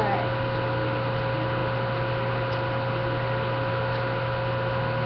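Steady electrical hum with a faint high steady tone over a constant hiss, typical of a webcam and computer recording chain.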